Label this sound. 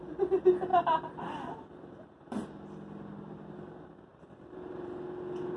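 child voice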